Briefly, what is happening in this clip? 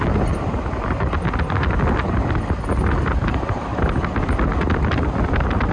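Wind buffeting the microphone over the steady road and engine noise of a moving car, with many short crackles throughout.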